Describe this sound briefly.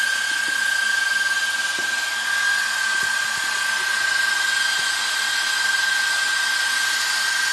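Small electric cooling fan on the powered-up RC truck running with a steady high-pitched whine over a soft hiss.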